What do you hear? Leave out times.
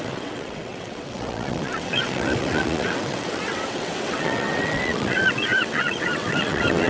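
Surf washing in surges.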